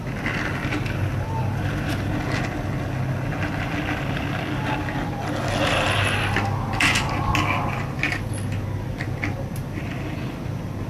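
Plastic toys being handled and rolled on a tiled floor: a faint rolling rustle, then one sharp click about six and a half seconds in and a few lighter clicks after as toys are set down.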